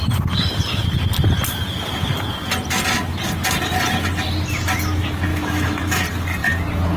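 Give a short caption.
Steel rebar being tied with wire and pliers, with scattered light metal clicks and scrapes.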